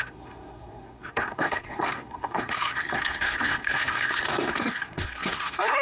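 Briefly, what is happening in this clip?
A cockatoo working a small red plastic toy box with a strand of beads.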